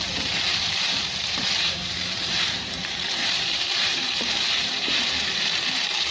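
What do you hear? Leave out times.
Spaghetti with tomato and tuna frying in oil in a nonstick pan, a steady sizzling hiss as it is tossed and stirred with a spatula.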